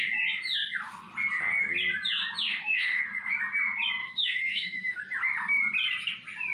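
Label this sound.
bird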